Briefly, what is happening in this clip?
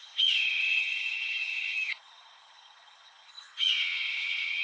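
Red-tailed hawk screeching.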